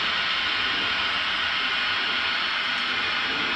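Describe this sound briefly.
Märklin model freight train hauled by several Swiss electric locomotives fitted with ESU sound decoders, running slowly: a steady even hiss with a low rumble underneath.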